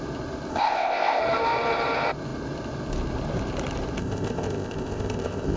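Car driving slowly, with steady road and engine noise heard from inside. A wavering pitched tone sounds for about a second and a half starting about a second in. About three seconds in the low rumble grows heavier, with a light rattling of clicks, as the tyres run over a temporary steel bridge deck.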